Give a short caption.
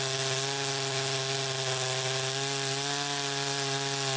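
Two-stroke clone chainsaw with a 36-inch bar and full-chisel chain running at full throttle under load, cutting through a thick green hardwood log. The engine note holds high and steady, dipping slightly and recovering several times as the chain bites.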